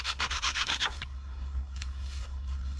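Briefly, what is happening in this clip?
Small folding hand saw cutting dry dead branches into firewood.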